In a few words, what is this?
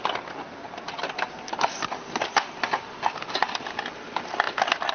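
handling noise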